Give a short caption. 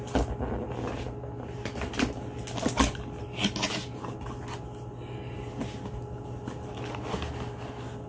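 Cardboard box and packaging being handled and unpacked: scattered rustles, scrapes and light knocks.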